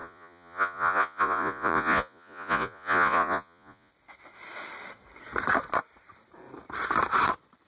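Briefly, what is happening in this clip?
Handling noise: irregular crackling, scraping and clicking in bursts with short pauses, as the art set case and the camera are moved about close to the microphone.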